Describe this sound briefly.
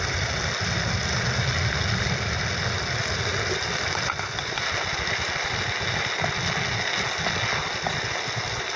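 Minced meat sizzling steadily as it fries in a camping pan, with a wooden spoon now and then scraping and knocking against the pan as it is stirred.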